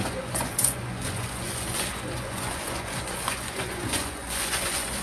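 Plastic parcel wrapping being pulled open and handled, rustling and crinkling in irregular bursts with small sharp crackles, loudest about half a second in and again near the end.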